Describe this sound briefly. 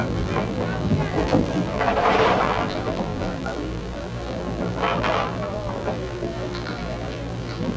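Candlepin bowling alley ambience: indistinct chatter from the spectators.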